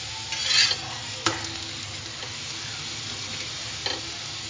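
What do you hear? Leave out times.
Stuffed paratha sizzling in oil on a tawa griddle, with a metal spatula pressing and knocking against it a few times.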